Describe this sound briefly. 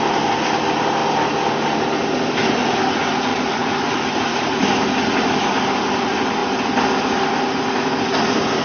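Hydraulic silage baler's motor and hydraulic pump running steadily with a held whine.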